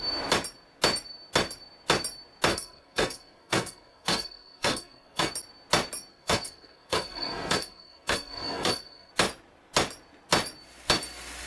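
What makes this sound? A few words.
hammer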